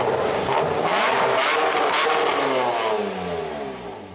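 Car engine revving, its pitch rising and falling several times, with a few short crackles over it, then fading out near the end.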